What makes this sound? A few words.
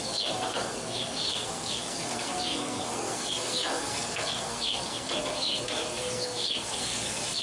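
bird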